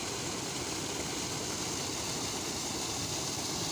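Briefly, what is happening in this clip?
Muddy runoff water pouring over a low earthen bank and splashing into a flooded channel below, a steady rushing.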